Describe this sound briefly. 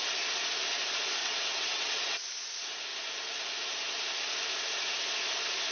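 Quincy QR-25 model 325 air compressor pump running steadily, belt-driven by its electric motor.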